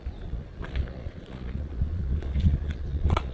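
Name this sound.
footsteps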